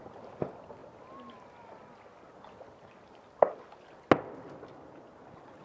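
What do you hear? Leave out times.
Distant fireworks shells bursting over water.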